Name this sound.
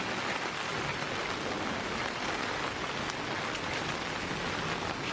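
rain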